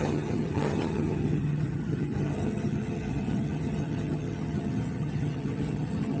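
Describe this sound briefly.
Motocross bike engine revved while the bike stands on its paddock stand.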